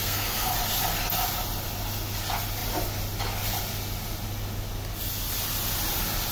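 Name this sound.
hiss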